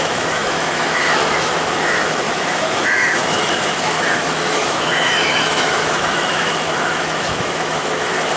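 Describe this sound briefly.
A slow-moving train of tank wagons and passenger coaches passing: a steady rolling noise of wheels on the rails.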